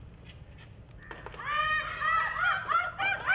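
Several women shrieking in short, overlapping high cries that start a little over a second in, as they slip and fall into a pile of cow dung. A thud of the fall comes near the end.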